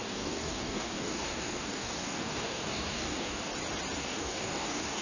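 Small waterfall, about six feet high, with water pouring steadily over a rock ledge and splashing onto the rocks of the pool below.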